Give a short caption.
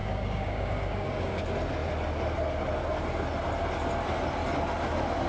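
GE 45-ton diesel-electric switcher running with a steady low diesel drone as it approaches and rolls past, pulling a caboose and passenger cars, getting slightly louder as it comes by.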